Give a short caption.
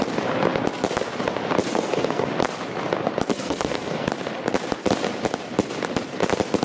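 Category II consumer fireworks going off in the air: a dense, continuous run of bangs and crackling.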